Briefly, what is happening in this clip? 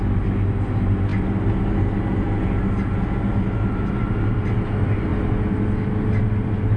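JCB Fastrac 8310 tractor's diesel engine and drivetrain running at a steady pace while driving along a road, heard from inside the cab as a steady low hum with faint rattles and ticks.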